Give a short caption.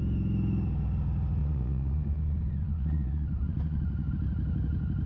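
Harley-Davidson V-Rod Muscle's Revolution V-twin running loud through Vance & Hines slip-on mufflers with the catalytic converters removed.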